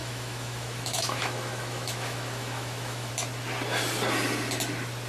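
A few faint, sharp clicks from someone operating a computer, spaced irregularly over a low steady hum.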